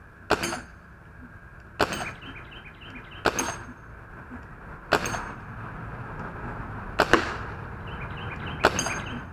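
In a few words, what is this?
air rifle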